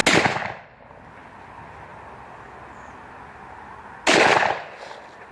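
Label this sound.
shotgun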